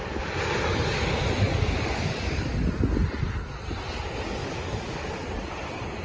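Ocean surf breaking and washing up a sandy beach, swelling and easing, with wind buffeting the microphone.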